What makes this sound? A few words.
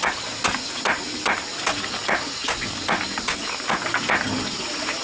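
knife chopping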